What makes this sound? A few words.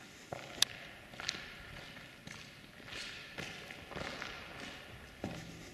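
footsteps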